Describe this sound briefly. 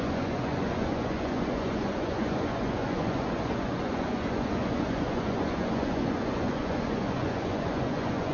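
Fast, shallow river rapids rushing over rocks: a steady, even wash of white water.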